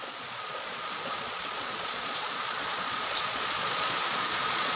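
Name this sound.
rain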